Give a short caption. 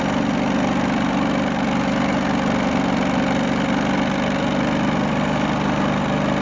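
John Deere 445 garden tractor's liquid-cooled V-twin engine running steadily under load, driving a 52-inch single-stage snowblower that is throwing snow.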